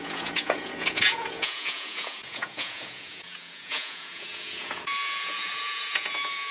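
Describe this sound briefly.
Small power tool motor running steadily in several spells, with a whine that shifts in pitch between spells.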